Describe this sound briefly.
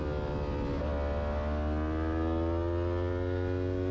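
Yamaha R3's parallel-twin engine under way on track.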